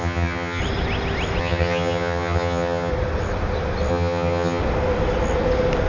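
Steady outdoor background rumble with a faint steady hum, and a quick run of short chirps about two seconds in.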